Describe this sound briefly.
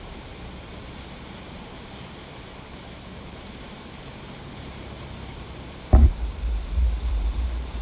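A boat running at speed: its churning wake gives a steady rushing wash of water.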